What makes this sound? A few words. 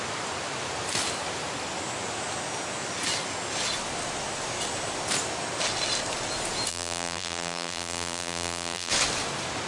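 clicks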